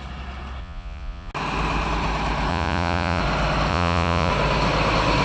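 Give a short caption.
John Deere 4955 tractor's six-cylinder turbo diesel engine running under way, pulling a planter past at close range.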